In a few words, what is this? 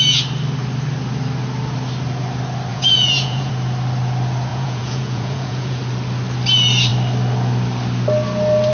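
bird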